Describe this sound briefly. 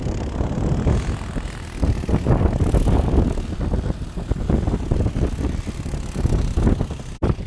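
Wind buffeting the microphone: a gusty low rumble that swells and eases unevenly.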